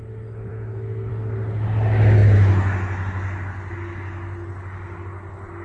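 A car passing by close on the road: its engine and tyre noise swell to a peak about two and a half seconds in, then fade. A steady low hum runs underneath.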